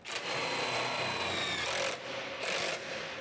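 Cordless drill driving a travel trailer's scissor stabilizer jack screw: one run of about a second and a half with the motor pitch sagging slightly under load, then two short bursts of the trigger.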